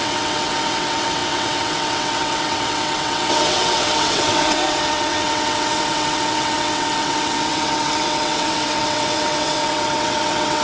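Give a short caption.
CompAir L37 oil-flooded rotary screw air compressor running on load, a steady whine of several tones over a hiss as it builds line pressure.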